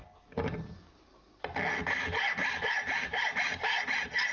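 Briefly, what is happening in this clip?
Hand file rasping back and forth over a small metal part held in a vise, with hardened filing discs as its guide, shaping a tapered, radiused profile. The strokes come quick and even, with a few short pauses and a choppier stop-start stretch early on.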